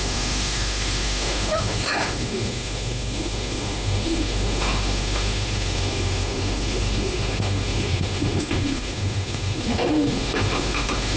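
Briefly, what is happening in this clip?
Potatoes and pointed gourd in a thick spice masala frying in a metal kadai, sizzling steadily as they are slow-fried (kosha). A spatula scrapes and knocks against the pan now and then.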